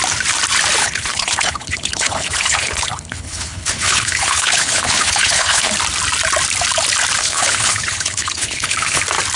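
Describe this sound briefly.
Hand-crumbled sand-cement.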